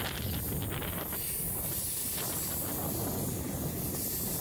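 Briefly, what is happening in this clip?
Strong wind noise buffeting the microphone on a moving MEMU electric train, over the train's steady running noise on the track.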